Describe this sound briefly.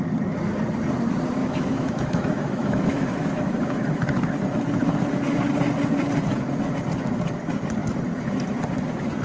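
Miniature ride-on locomotive running along the track, heard from on board: a steady drive hum that drifts up and down in pitch over the wheel and rail noise.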